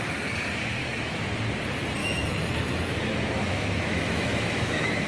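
Steady rumble of city road traffic, engines and tyres on a wide avenue, with no distinct events.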